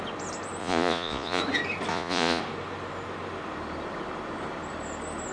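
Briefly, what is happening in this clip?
Handheld camcorder knocked and bumped while being swung around.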